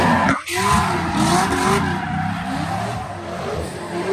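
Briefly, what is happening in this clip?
Cars spinning donuts: engines revving hard in repeated rising sweeps over the screech of tyres skidding, with a few brief breaks.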